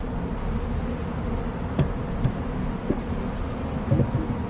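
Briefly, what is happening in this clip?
Honeybees from a freshly installed package buzzing around the hive in a steady drone.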